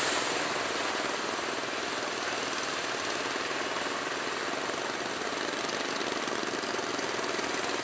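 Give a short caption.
Rough surf and open sea with a steady rushing wash.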